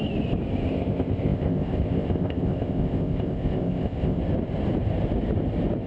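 Automatic Vespa scooter riding at speed into and through a road tunnel: a steady, dense low rumble of engine, tyres and wind on the microphone.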